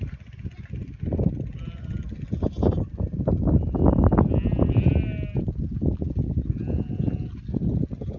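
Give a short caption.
A flock of Mongolian cashmere goats and sheep bleating.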